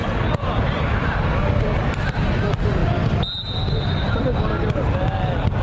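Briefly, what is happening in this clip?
Busy volleyball tournament hall ambience: many voices and shouts echoing across the courts, volleyballs being struck and bouncing, and short high referee whistle blasts several times.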